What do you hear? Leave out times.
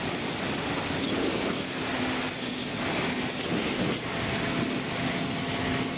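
Yamaha R1 sportbike's inline-four engine heard onboard at highway speed under heavy wind rush on the microphone.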